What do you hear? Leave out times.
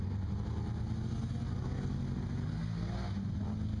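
Off-road vehicle engine running steadily under load while a Polaris RZR stuck in deep mud is pulled out on a tow strap; the engine pitch sags and rises again a couple of times.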